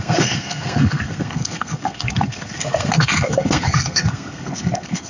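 Bison at close range making short, low grunts at irregular intervals, mixed with brief crunching and clicking sounds as they feed.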